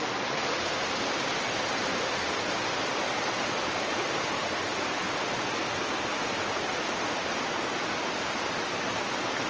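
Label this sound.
flowing water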